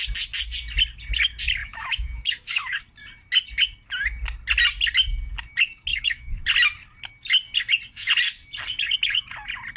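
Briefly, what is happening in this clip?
Budgerigar chattering.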